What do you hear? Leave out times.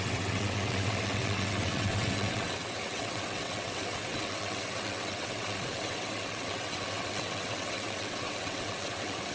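Chevy Silverado's 5.3 L LS V8 idling steadily.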